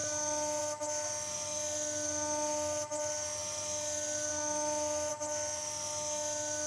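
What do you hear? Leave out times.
CNC router spindle running at 18,000 rpm, milling acrylic with a single-flute solid-carbide upcut spiral bit through soapy-water coolant: a steady high whine over a hiss of cutting.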